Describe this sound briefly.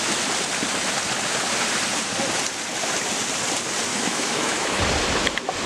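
Waterfall: a steady, dense rush of water pouring down a rock face and splashing below.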